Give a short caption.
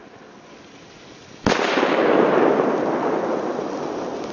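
Homemade 2.5-inch (63 mm) aerial firework shell: a sharp report as it is launched.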